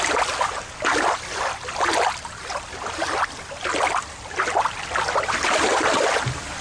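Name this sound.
water splashing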